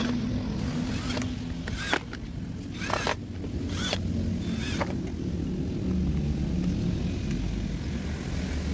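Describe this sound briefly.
Cordless drill-driver running as it drives screws back into a plastic cover, with a few sharp clicks in between.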